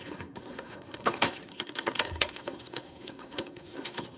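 Cardstock being folded and creased with a bone folder on a scoring board: irregular light taps, rustles and short scrapes of paper under the tool and hands.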